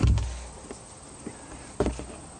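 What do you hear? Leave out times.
Hands working on a hard plastic EarthBox planter, pressing rubber grommets into its drilled holes: a string of sharp plastic clicks and knocks.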